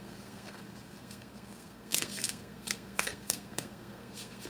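Tarot cards being handled: a few short, crisp card clicks and rustles, beginning about two seconds in, over a faint steady hum.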